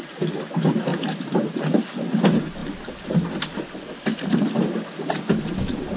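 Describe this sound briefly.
Water slapping and lapping against the hull of a small boat, with irregular surges and scattered light knocks.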